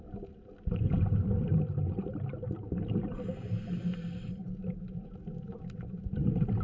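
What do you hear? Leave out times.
Scuba regulator breathing underwater, heard close.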